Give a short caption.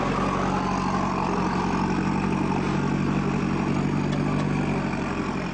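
Four-wheel drive's engine pulling steadily up a steep, rocky climb in first gear low range.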